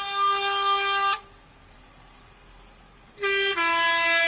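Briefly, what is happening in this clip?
Truck horns honking over the low running of lorry engines: a short blast.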